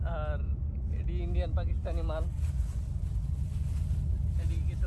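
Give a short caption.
Steady low rumble of a coach bus driving at speed on a highway, heard inside the passenger cabin.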